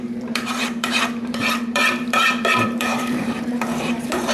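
A utensil scraping and clinking against a dish in a quick series of short strokes, over a steady low hum.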